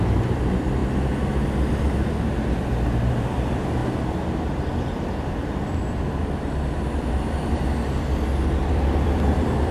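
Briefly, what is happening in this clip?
Hong Kong double-decker tram standing with a steady hum.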